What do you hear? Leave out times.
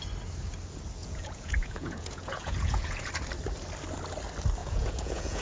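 Water trickling and dripping off a fishing keepnet's mesh as it is lifted out of the canal, with a steady low rumble underneath.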